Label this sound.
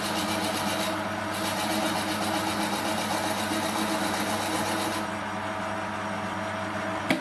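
lathe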